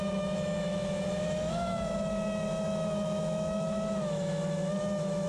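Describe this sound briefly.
FPV quadcopter's electric motors and propellers whining steadily as heard from the onboard camera.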